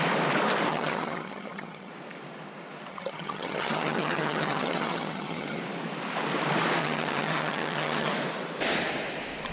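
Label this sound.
ocean waves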